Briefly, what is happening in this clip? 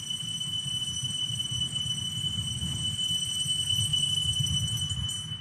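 Consecration bell ringing at the elevation of the host.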